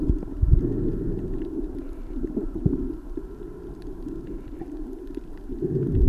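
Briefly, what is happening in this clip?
Underwater sound picked up by a camera in a waterproof housing: a muffled low rumble of moving seawater that swells and fades irregularly, with a few dull thumps.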